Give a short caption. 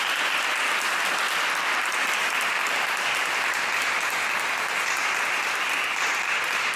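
Audience applauding.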